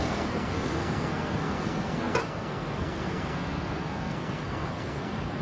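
Steady city street traffic noise, with two brief clicks, one about two seconds in and one near the end.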